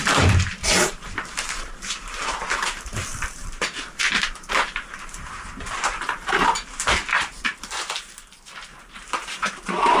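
Irregular knocks, taps and scraping noises at uneven intervals, with a quieter stretch a little past the middle.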